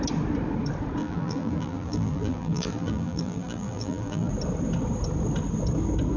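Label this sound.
turn signal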